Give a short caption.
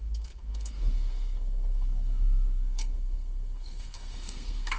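Scattered small clicks and taps of hand tools on a printed circuit board during soldering, with two short hissing patches, over a steady low hum.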